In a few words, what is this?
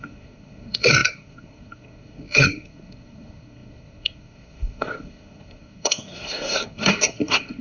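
fork and chewing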